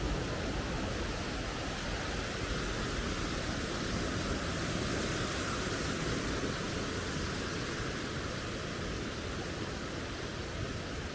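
A small rocky stream running, a steady rush of water that grows a little fainter near the end.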